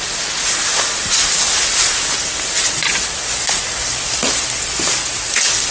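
Handling noise close to the microphone: scattered light clicks and rustles of a handheld camera and a puffy nylon coat moving against it, over a faint hiss.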